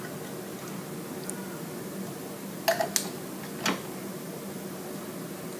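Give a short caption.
Handling clicks and knocks from a ripple tank's wave generator unit and its small attachments being set on the tank's glass top: a few faint ticks.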